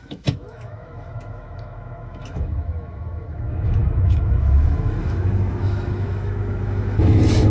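A sharp click about half a second in, then a Case IH combine's engine and machinery running up to speed, heard inside the cab: a low rumble with a rising whine that grows steadily louder and steps up again near the end.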